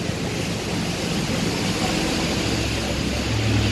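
Steady rushing outdoor background noise, with a low hum that grows louder about two and a half seconds in.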